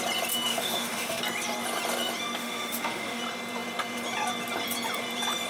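Busy café background noise: scattered clatter and clicks with faint wavering tones and a thin steady whine underneath.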